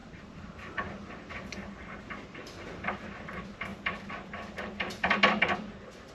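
Small metal clicks and scrapes as parts are worked off the threaded end of a tractor hydraulic cylinder rod by hand, with a cluster of knocks just after the middle and one sharper click near the end.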